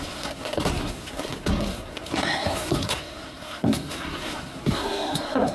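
Footsteps knocking on the wooden plank floor of a shed, slow and about one step a second.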